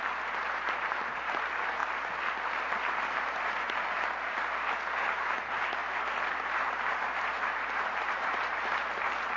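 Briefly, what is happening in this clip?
Applause.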